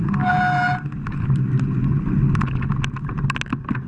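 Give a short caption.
Mountain bike descending a dirt trail, heard from a helmet camera: a steady rush of wind and tyre rumble, with rattles and knocks over bumps.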